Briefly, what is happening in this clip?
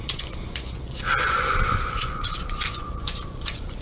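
Tarot cards being handled and laid out on a table: a string of light clicks and scrapes.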